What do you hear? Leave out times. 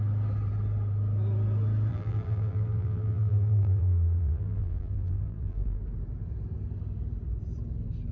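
Turbocharged 3S-GTE inline-four of a Toyota MR2 SW20, running through an aftermarket cat-back exhaust.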